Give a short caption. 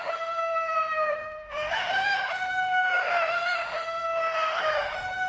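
A rooster crowing.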